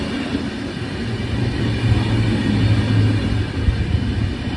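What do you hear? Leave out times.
Locomotive-hauled DSB double-deck passenger train passing along a station platform. It grows louder as it approaches.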